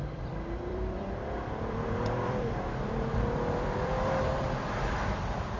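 Cadillac ATS-V twin-turbo V6 in the 1948 Cadillac coupe body accelerating under load: its pitch rises, drops about two and a half seconds in as the eight-speed automatic shifts up, then rises again.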